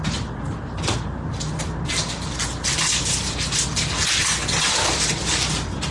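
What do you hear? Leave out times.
Trading cards being handled and flipped through by hand.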